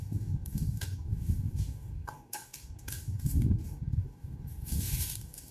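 Light clicks and taps of small plastic toy pieces being handled, several in quick succession in the first half, over low muffled thumps and rumble from movement on a bed.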